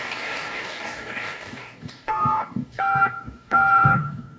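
Applause dies away, then three telephone keypad dialing tones, each a short two-note beep, the third one longest.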